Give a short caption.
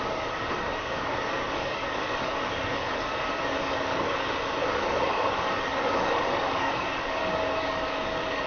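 Interior running noise of a Tokyo Metro 16000-series subway car (Toshiba IGBT inverter, permanent-magnet synchronous motors) travelling at about 55 km/h.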